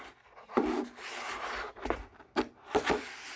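Wooden rolling tray box being taken apart and its pieces set down on a table: a string of sharp wooden knocks and clacks, with a couple of seconds of sliding, scraping wood in the middle.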